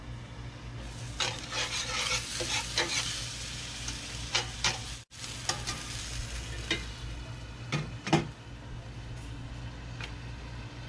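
Food sizzling in hot cast-iron pans while a metal spatula stirs and scrapes, with sharp clanks of metal on cast iron. The sizzle is strongest for a few seconds about half a second in, and the loudest clank comes about seven and a half seconds in.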